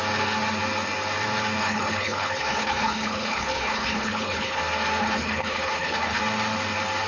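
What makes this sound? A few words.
blender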